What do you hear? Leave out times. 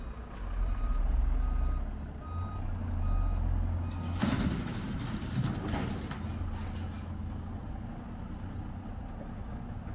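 Heavy diesel machinery (excavator and dump truck) running steadily at a low drone.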